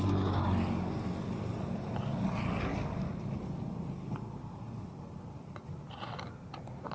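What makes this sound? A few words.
motorcycle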